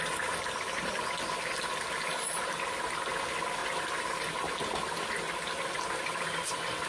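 Beef and masala simmering in oil in an open pressure cooker pot: a steady bubbling sizzle with many small crackling pops.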